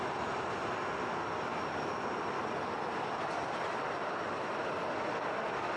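Jet engines of a Boeing 737 airliner running at taxi power: a steady rushing noise with a faint, thin high whine.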